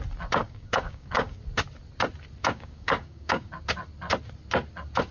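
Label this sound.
knife chopping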